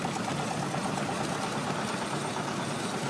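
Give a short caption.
Engines of vintage tractors, among them John Deere two-cylinder models, running steadily as they drive past one after another.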